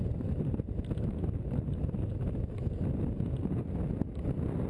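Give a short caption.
Wind rushing over the microphone of a camera mounted on a hang glider in flight: a loud, steady, buffeting rumble, with a few faint ticks.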